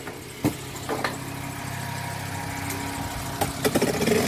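2008 Volkswagen Rabbit's 2.5-litre five-cylinder engine idling steadily while it warms up, with a few sharp knocks and clicks of handling over it, several near the end.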